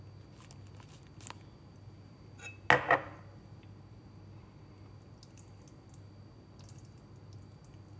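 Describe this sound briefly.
A glass tumbler of water set down on a kitchen counter.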